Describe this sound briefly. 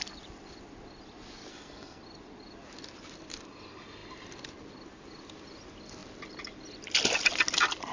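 A small pike thrashing at the water's surface on a fishing line, splashing in three short bursts.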